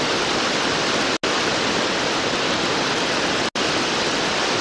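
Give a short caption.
Steady rushing noise of a large whitewater rapid, picked up by a camcorder microphone.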